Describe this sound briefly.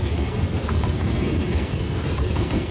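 Freight train of coal hopper cars rolling past. The steel wheels on the rails make a steady low rumble with a continual clatter.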